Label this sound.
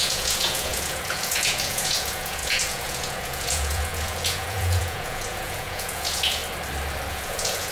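shower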